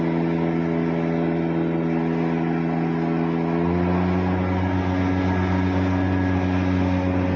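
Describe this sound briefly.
New Holland T7.210 tractor engine running steadily.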